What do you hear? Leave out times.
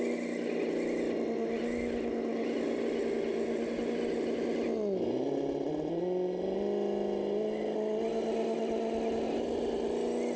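Simulated V8 engine sound from the RC crawlers' Reely V8 sound modules.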